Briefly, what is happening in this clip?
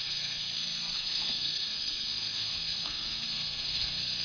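West Highland White Terrier puppies play-fighting.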